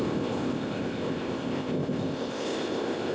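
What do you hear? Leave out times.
BLS Re 4/4 electric locomotive and its GoldenPass Panoramic coaches rolling slowly past, the wheels squealing and clattering over the curved track and points.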